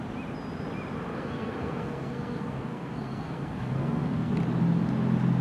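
Norfolk Southern diesel locomotives approaching, a steady low engine rumble that grows louder and more tonal from about two-thirds of the way in as they draw nearer.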